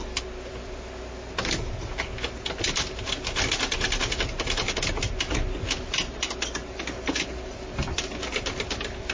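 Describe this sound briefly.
Irregular light metal clicks and ticks as the linkage of a record changer mechanism is handled: its retaining clip is worked off and the sticking On/Off/Reject control is moved against the mounting plate.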